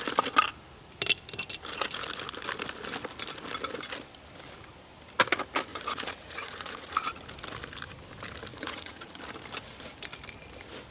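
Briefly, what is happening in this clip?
A portable camp stove being set up: clicks and clatter of its parts being handled.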